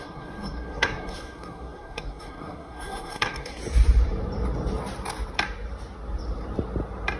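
Metal palette knife scraping and spreading thick acrylic paint across canvas, faint, with several light ticks as the blade touches down and a soft low bump about halfway through.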